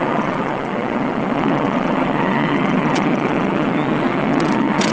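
Motorcycle engine running at low speed while creeping through a traffic jam, a steady hum under steady road and wind noise on the bike-mounted microphone. Two brief clicks come about three and five seconds in.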